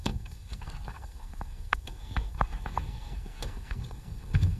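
Wind on the microphone and water running along the hull of a small sailing dinghy, with scattered clicks and knocks from the rigging and sail and a heavier thump about four and a half seconds in.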